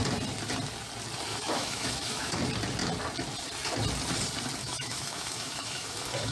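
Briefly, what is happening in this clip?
Boiled mung beans sizzling in hot oil with sautéed onions in a metal pan, stirred and pressed with a spatula that clicks and scrapes against the pan.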